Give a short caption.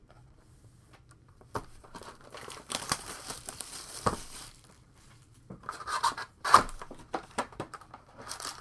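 Plastic shrink-wrap being torn off a trading-card box and crumpled, with the crinkling of foil card packs handled, in short separate bursts with a few sharp clicks in between.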